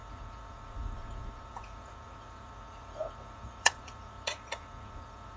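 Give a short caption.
Steady electrical mains hum, with scattered sharp clicks and taps of a utensil against a bowl of mac and cheese.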